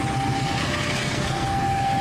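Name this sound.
crossing alarm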